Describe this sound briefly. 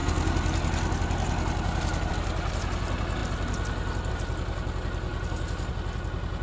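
Swaraj 724 FE mini tractor's diesel engine running steadily under load while it drives a rear-mounted rotary mini weeder tilling the soil between crop rows. The engine grows louder as the tractor comes close.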